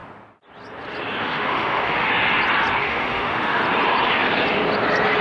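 Gulfstream G650ER business jet's twin turbofan engines, a broad rushing noise that cuts in abruptly and swells steadily louder as the jet approaches.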